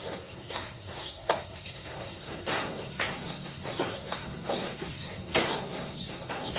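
Irregular, separate drips of rainwater tapping on a corrugated zinc roof as the rain eases off, a few louder drops standing out, just after the start, about one and a half seconds in and about five and a half seconds in.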